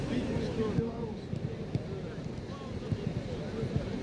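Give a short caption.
Indistinct voices of footballers talking over a steady low rumble of wind on the microphone, with scattered small knocks.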